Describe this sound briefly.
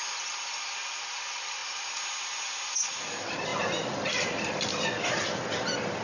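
Steady machine-shop hum with a few faint clicks as a chuck key is worked in a milling machine's drill chuck.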